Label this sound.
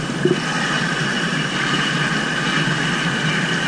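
machine hum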